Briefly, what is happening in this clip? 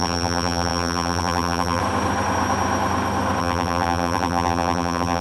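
Hoover front-loading washing machine on its first intermediate spin with an unbalanced, over-sudsed load: a steady motor and drum hum with a high whine that slowly rises in pitch, and a few brief swishing surges along the way.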